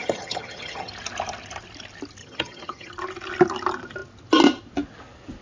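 Water pouring from a glass carafe into a coffee maker's water reservoir, splashing and trickling and tapering off. A single short knock sounds near the end.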